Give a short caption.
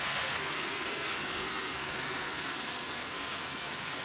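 Rain falling steadily, a hiss whose level jumps abruptly a few times.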